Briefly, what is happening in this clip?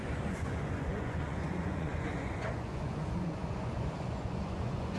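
Busy highway traffic: steady tyre and engine noise of cars and tractor-trailers.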